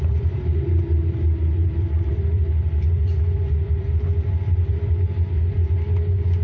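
Cabin noise inside a Boeing 787 airliner taxiing on the ground after landing: a steady low rumble with a constant whine over it. The whine drops a little in pitch for a couple of seconds about half a second in.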